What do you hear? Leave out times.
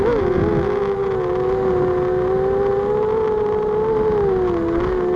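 Brushless motors and 5-inch propellers of a 250-size FPV quadcopter whining steadily as heard from the craft's own camera, with a noisy rush of air underneath.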